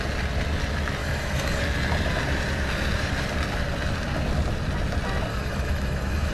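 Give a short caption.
Car horns of a festive convoy honking.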